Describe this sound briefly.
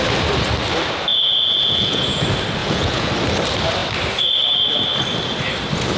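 Warm-up in a wrestling hall: repeated thuds and footfalls of wrestlers on the mats, with men's voices.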